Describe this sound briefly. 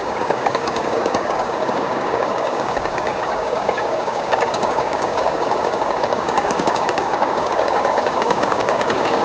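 1-inch-scale ridable miniature train rolling along its track: a steady run of steel wheels on rail, with short clicks scattered through it.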